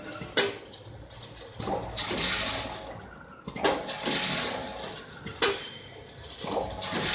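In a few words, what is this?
packing machine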